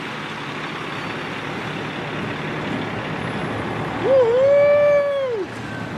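Steady vehicle and engine noise, and about halfway through a man's long held cheering shout lasting about a second and a half.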